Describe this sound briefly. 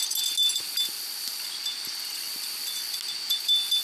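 Steady high-pitched insect chirring, with scattered sharp clicks and leaf rustling as a dog noses through cherry tomato plants.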